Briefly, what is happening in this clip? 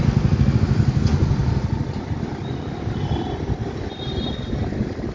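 Road traffic crossing the railway tracks close by.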